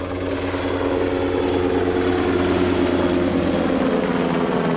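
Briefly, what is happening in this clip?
NH90 twin-turbine military helicopter: rotor thump and turbine noise from a hovering helicopter.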